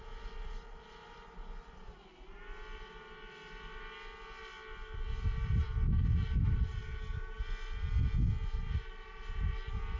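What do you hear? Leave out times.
Multirotor drone's propellers whining steadily at several pitches at once.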